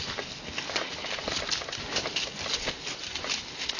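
Donkeys' hooves and footsteps crunching through dry fallen leaves on a forest path: an irregular run of short rustles and crackles.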